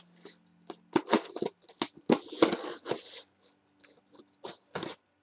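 Scissors slitting the packing tape on a cardboard shipping box: a run of short, irregular scraping and tearing strokes with brief pauses between them.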